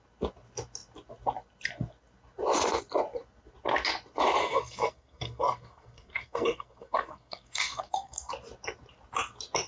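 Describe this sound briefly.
Close-miked eating of tteokbokki, chewy rice cakes and noodles in sauce: loud slurps of noodles now and then.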